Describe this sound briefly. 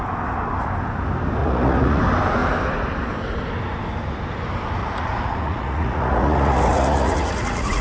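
Road traffic passing by.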